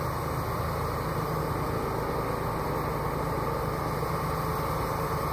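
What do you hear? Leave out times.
Wood-Mizer LT35 portable band sawmill running steadily, its engine driving the band blade through a log.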